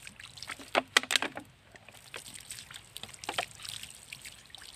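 Water poured from a plastic bottle splashing onto loose sandy soil around a seedling, with a burst of louder splashes about a second in and a few more later.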